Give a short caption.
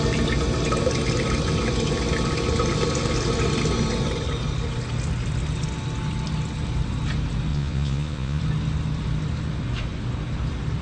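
Drill press coolant pump running normally, coolant splashing and pouring into the tank's screened return over a steady low motor hum.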